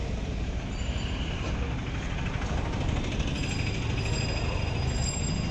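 Busy street ambience: a steady rumble of traffic with people talking in the background.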